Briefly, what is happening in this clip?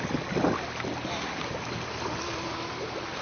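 Water rushing and splashing along a sailboat's bow as it sails, with wind buffeting the microphone.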